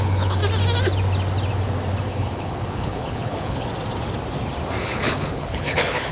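LaMancha goat bleating once, a short call about half a second in, followed near the end by a few scuffs of its hooves in loose dirt.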